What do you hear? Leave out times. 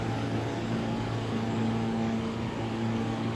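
R46 subway car standing at the platform, its onboard equipment giving a loud, steady hum with low tones that swell and fade.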